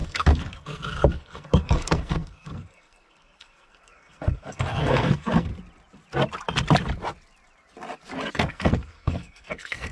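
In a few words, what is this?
water splashing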